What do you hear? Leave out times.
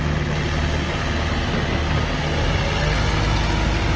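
CAT compact track loader's diesel engine running as the machine travels along a paved road.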